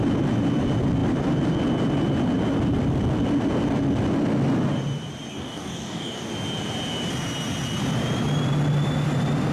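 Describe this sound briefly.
The two jet engines of Hot Streak II, a jet-powered 1957 Chevy truck, run with a steady high turbine whine over a heavy rumble.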